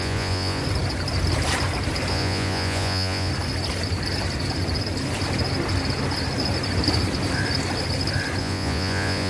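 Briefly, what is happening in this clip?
Small waves washing in shallow sea water with wind on the microphone, over a steady low hum.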